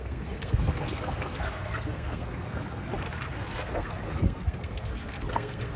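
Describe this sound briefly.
Small waves lapping and splashing irregularly on a freshwater lake, over a low steady rumble.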